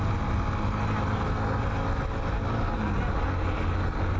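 Yamaha Factor 150 motorcycle's single-cylinder four-stroke engine running steadily under way, a low hum beneath steady wind rush.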